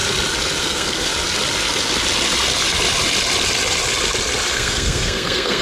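Water jetting from an outdoor spigot into the plastic dump bed of a Tonka toy dump truck: a steady splashing rush as the bed fills.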